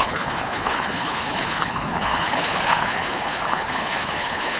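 Steady rushing of wind over the microphone, with a few faint ticks of footsteps on the trail.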